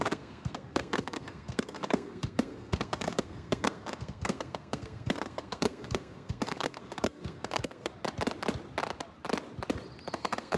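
Aerial fireworks display: a dense, rapid run of bangs and crackles as shells and rising comets burst overhead.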